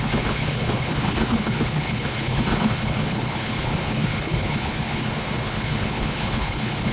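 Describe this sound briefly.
Homemade magnet pulse motor running steadily at speed, a constant even hum with no change in pitch.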